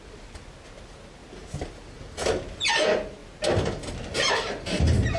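A series of irregular scrapes, rattles and squeaks starting about two seconds in, ending with a shop's glass entrance door being opened, which is the loudest sound, near the end.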